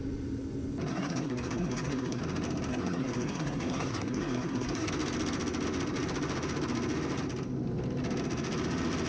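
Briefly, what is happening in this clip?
Wood lathe running while a gouge cuts a spinning walnut handle blank: a steady motor hum under a rough, scraping cutting noise, loudest in the latter part.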